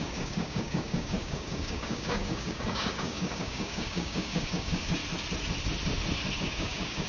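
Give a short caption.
Stone-crushing plant running: crusher, vibrating screens and conveyor belts making a steady mechanical rumble with a dense, continuous rattle of stone.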